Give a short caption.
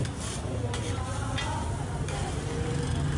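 Metal scraper scraping and pushing egg-and-vegetable tikki mixture across a hot flat tawa griddle, with a sizzle under it.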